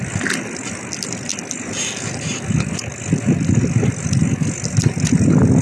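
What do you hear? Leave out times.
Bicycle being ridden.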